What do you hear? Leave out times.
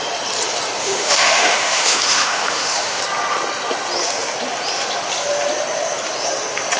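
Forest ambience.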